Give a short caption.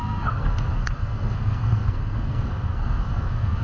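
Loud, steady wind buffeting the microphone and rushing water and spray as an inflatable banana boat is towed at speed across the sea.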